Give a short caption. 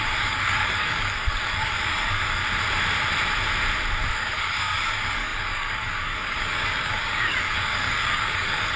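Snowboard sliding down a groomed slope: a steady hiss of the board on packed snow, with wind rumble on the microphone.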